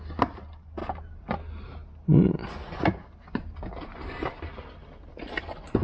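Rummaging among hard parts: a string of sharp knocks and clatters with scraping between them, the loudest about two seconds in, over a faint low steady hum.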